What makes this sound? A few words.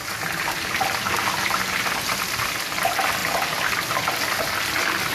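deep frying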